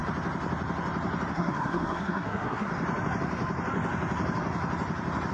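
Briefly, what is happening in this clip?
A boat's engine running steadily at cruising speed, a constant loud hum with no change in pitch.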